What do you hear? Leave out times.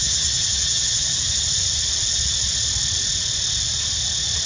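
Steady, high-pitched chorus of insects, shrill and unbroken, with a faint fast pulsing in places. A low rumble runs underneath.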